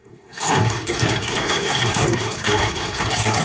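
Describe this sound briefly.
Wire whisk rattling rapidly against the inside of a steel saucepan as chocolate sauce is whisked.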